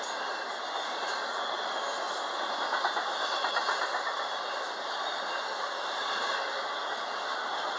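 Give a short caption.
Intermodal freight cars loaded with trailers rolling past at speed: a steady roar and rattle of steel wheels on rail.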